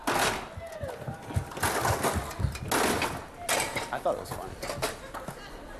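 Stepladders set down on a wooden stage and climbed: a scattered series of sharp knocks and clatters, with faint voices in between.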